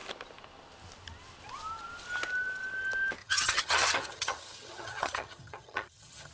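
Ratchet tie-down strap being worked tight on a load of hay bales: a run of sharp clicks and rattles, loudest about halfway through. Before it, a single faint rising tone lasting about a second and a half.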